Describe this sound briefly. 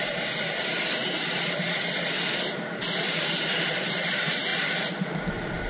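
SATA 4000 spray gun with a 1.4 tip spraying paint.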